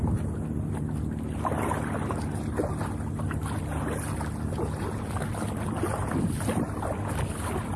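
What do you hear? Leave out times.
Wind buffeting the microphone over water splashing and slapping against the bow of an inflatable Alligator 2S Pro packraft as it is paddled through light chop. The noise is steady, with short irregular splashes throughout.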